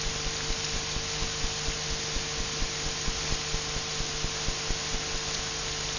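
Steady electrical hum over a rapidly pulsing low rumble, fading out about five seconds in to a faint hiss.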